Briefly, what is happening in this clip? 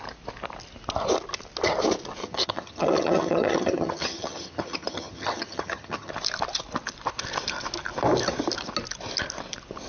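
A person chewing and biting cooked sea snail meat.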